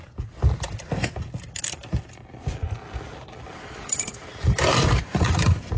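Steel drain plug of an Audi Q5's aluminium oil pan being unscrewed by hand, with light metallic clicks and scrapes. About four and a half seconds in come two louder rushing bursts as the engine oil starts running out of the drain hole.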